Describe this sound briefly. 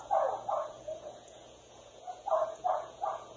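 A dog barking in short runs of two to five barks, with pauses between the runs.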